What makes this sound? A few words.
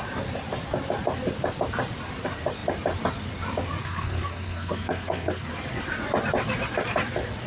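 woodpecker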